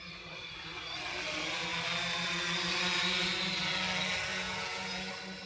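3DR Solo quadcopter's motors and propellers buzzing with a high whine as it flies. It grows louder to a peak about halfway through as the drone comes close overhead, then eases off a little.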